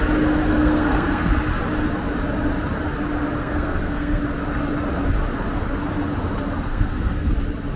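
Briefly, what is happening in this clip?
City street traffic noise with a tram passing and moving off, over a steady low hum.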